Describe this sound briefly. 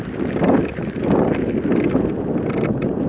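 Wheels and dogs' paws crunching steadily over a gravel road as two harnessed dogs pull a dog-powered rig along at a trot.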